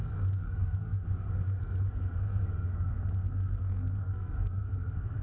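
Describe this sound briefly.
Cabin sound of an Opel Astra Bertone Turbo's turbocharged four-cylinder engine and its road noise, heard from inside the car while cruising at a steady speed. It is a steady low drone with no revving or gear changes.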